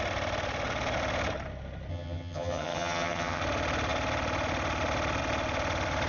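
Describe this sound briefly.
Hydraulic post-driver head on a Bobcat mini excavator rapidly hammering a 6-inch wooden post down into hardpan, over the excavator's running engine.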